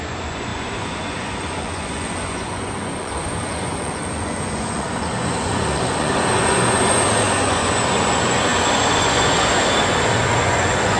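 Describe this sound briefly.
A work train of yellow on-track maintenance machines, among them a Plasser PTS-62, rolling past on the rails.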